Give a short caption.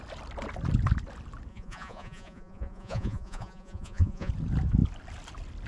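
Small open boat on choppy water: wind buffeting the microphone and water slapping the hull make an uneven low rumble. Scattered knocks and clicks of gear being handled in the boat come through it.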